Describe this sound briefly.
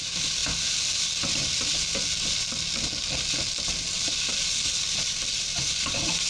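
Fried cauliflower, onion and capsicum in sauce sizzling steadily in a nonstick wok, with a wooden spatula scraping and knocking against the pan as it is stir-fried.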